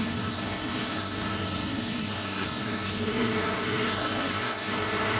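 Five-axis CNC router cutting solid wood: a steady mechanical hum with cutting noise. About three seconds in, a whine of several steady tones comes in over it.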